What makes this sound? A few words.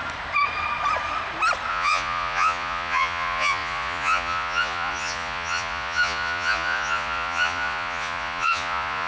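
dog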